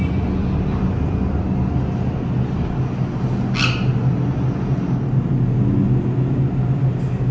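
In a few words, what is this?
parrot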